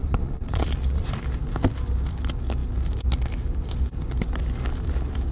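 Reformed gym chalk being crushed and crumbled between bare fingers: a dense run of irregular, crisp crunches and crackles as the blocks break into powder, over a steady low rumble.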